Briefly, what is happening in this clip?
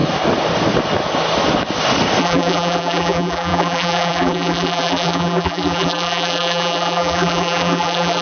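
The four CFM56 turbofans of an Airbus A340-300 running steadily at taxi power.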